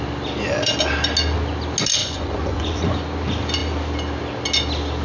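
Steel frame tubes of an Ikea Breim wardrobe clinking and knocking together as they are handled and fitted. There are a few sharp metallic clinks, the loudest just after two seconds in.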